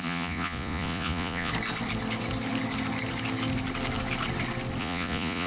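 Ride noise from a camera mounted on the back of a motorbike: a steady buzzing engine hum with rattling and fine ticking from the vibration.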